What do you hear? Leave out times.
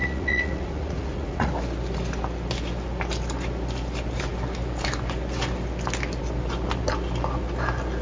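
A spatula stirring tteokbokki in a pan: faint scattered clicks and taps of the utensil against the pan, with a few sharper knocks.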